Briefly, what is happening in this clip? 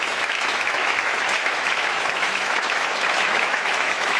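Audience applauding, many hands clapping at once in a dense, steady stream that holds at the same level throughout.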